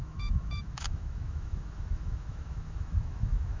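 Camera on a tripod beeping rapidly and evenly, the typical countdown of a 2-second self-timer, then the shutter clicks once about a second in. A low rumble of wind on the microphone runs underneath.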